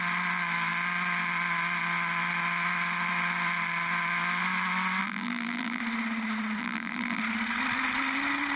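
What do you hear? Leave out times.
Small nitro engine of a 4x4 RC off-road buggy idling steadily.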